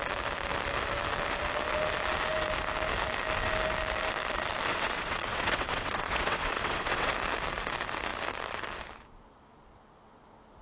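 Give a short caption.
Steam-hauled train running past with heavy wind and rain noise over it, the train sound easing as it draws away.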